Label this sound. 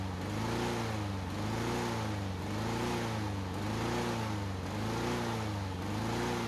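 lawnmower engine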